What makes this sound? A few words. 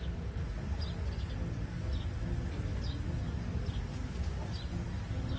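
bird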